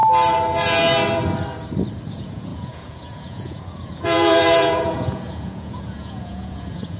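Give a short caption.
Air horn of an approaching KCSM EMD GP38-2 locomotive sounding four blasts, long, long, short, long: the grade-crossing signal.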